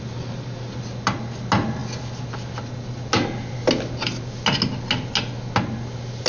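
About ten faint, light clicks and taps of a wrench and the braided water supply line's nut against the dishwasher's brass inlet valve fitting as the line is threaded on and tightened.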